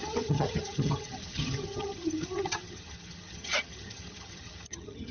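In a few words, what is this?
tap water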